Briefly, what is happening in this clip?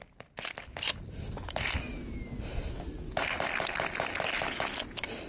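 A single close shotgun shot, loud enough to clip.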